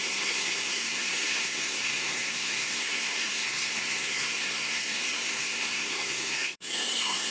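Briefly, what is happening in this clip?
Sawmill band saws running and cutting logs: a steady high hiss of the blade in the wood with a faint squeal.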